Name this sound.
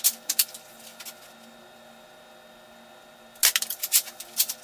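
airsoft rifle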